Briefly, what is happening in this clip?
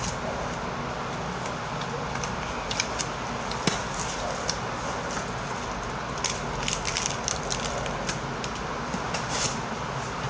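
Gloved hands handling swabs and medical supplies.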